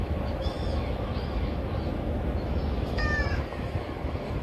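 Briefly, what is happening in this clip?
Gulls calling.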